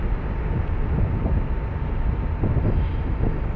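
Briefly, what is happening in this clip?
Urban road traffic noise heard from a moving bicycle, dominated by a heavy, fluctuating low rumble on the microphone.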